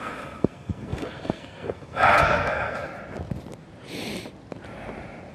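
A few light clicks and knocks as metal bowls are set on a log. About one and a half seconds in comes a loud, breathy exhale that fades out, and a short sniff follows about two seconds later.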